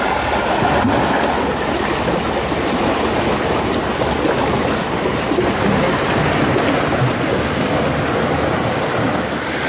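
Small sea waves washing steadily against shore rocks.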